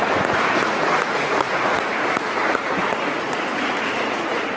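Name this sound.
applause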